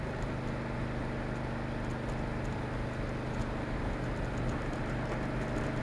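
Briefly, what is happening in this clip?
Stock 2020 Harley-Davidson Low Rider S with its Milwaukee-Eight 114 V-twin running at a steady cruise on the stock exhaust, with road noise.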